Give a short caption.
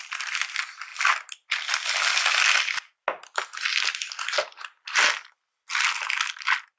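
Tissue-paper wrapping rustling and crinkling in irregular bursts as it is handled and its seal peeled, with a few sharp taps between.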